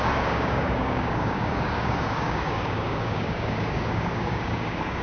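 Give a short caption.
Steady road traffic on a busy multi-lane road.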